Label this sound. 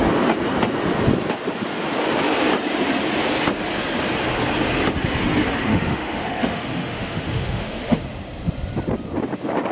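train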